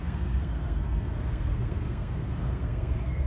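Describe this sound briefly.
Steady outdoor street noise, mostly a low, unsteady rumble with an even hiss above it, and a few faint short whistling glides.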